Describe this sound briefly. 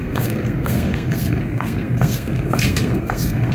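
A small dog licking a bare foot.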